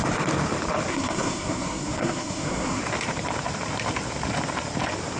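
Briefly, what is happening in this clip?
Mountain bike tyres crunching and rattling over loose gravel and stones, with a rapid patter of small clicks.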